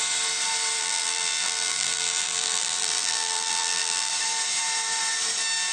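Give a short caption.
CNC router spindle carving a wooden door panel: a steady high whine over the hiss of the bit cutting wood, with a tone that keeps breaking off and coming back.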